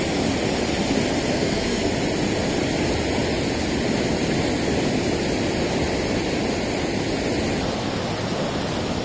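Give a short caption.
River in flood: fast, muddy floodwater rushing and churning in a steady loud roar of water.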